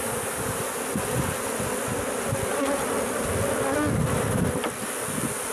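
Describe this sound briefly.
Honey bees buzzing steadily around an open hive, with a few light clicks and knocks as a hive tool works the wooden frames.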